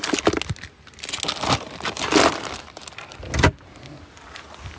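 Plastic bags crinkling and rustling as they are handled and a zip-top bag is pulled out of a cooler, with one sharp knock about two-thirds of the way through.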